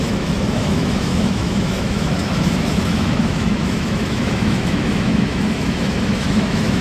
Rijeka, Croatia, Railway Station, Composition - Cargo train